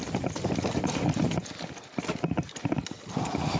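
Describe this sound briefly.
Mountain bike clattering down a rocky trail: tyres knocking over stones and the bike rattling, an irregular run of sharp clacks.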